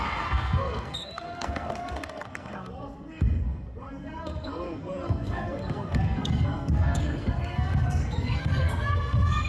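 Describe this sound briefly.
Basketball being dribbled and bouncing on a hardwood gym floor during play, a run of short low thuds, with players' and spectators' voices in the gym.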